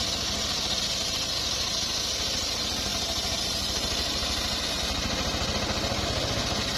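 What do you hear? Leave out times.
Engine-driven homemade circular sawmill running, its large blade ripping lengthwise through a trembesi (rain tree) log, a steady loud drone with the cutting noise.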